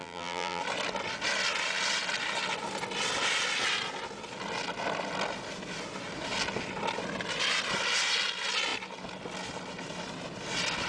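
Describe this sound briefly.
Mitsubishi L200 pickup's engine running steadily as it drives on snow.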